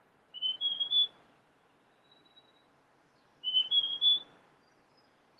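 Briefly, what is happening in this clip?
Male large niltava (Niltava grandis) singing.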